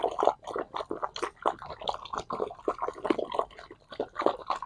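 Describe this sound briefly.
Several puppies and a dog eating rice together from one plastic bowl: many quick, irregular chewing sounds throughout.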